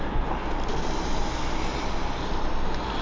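Steady low rumbling background noise with a faint low hum, after a brief hiss at the very start.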